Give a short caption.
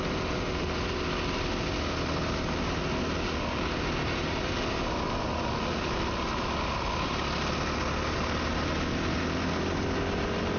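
Dirt bike engine running under way, its pitch rising and falling gently with the throttle, over a steady rushing noise.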